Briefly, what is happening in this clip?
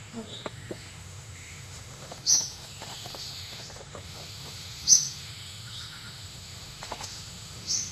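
Forest ambience.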